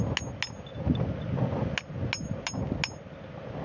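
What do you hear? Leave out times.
A steel hammer striking a chisel driven into rock, sharp metallic blows with a short ringing ping.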